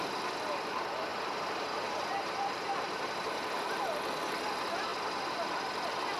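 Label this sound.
truck engine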